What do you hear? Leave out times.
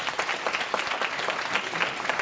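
Audience applauding.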